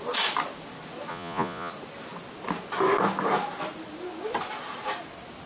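Handling noise from a circuit board being turned over and moved about on a wooden table: scattered clicks and light taps, with a louder knock just under three seconds in.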